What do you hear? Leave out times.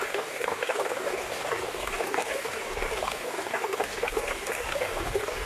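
Shallow water pouring and trickling steadily through a bamboo-slat screen into a woven basket, with many small splashes from a mass of small puti fish flapping in the flow.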